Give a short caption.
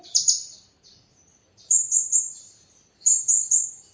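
Blue-crowned hanging parrots (serindit) calling.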